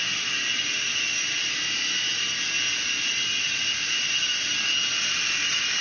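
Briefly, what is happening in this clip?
Syma S026 mini RC tandem-rotor helicopter's small electric motors and rotors running in flight: a steady high-pitched whine over a rushing hiss.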